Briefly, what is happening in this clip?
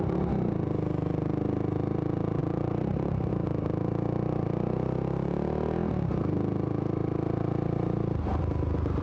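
Motorcycle engine running close by, a loud steady drone.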